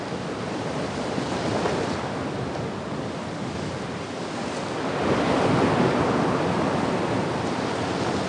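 Sea waves washing with wind, a steady rushing noise that swells about five seconds in.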